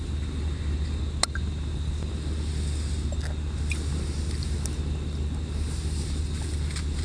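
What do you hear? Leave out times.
Steady low hum of a small portable gas stove burning under a grill of charring peppers.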